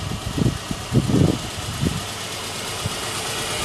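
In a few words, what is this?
car engine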